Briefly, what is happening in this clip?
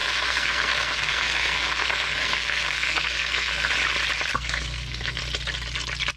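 Chicken drumsticks frying in hot oil in a wok, a loud steady sizzle.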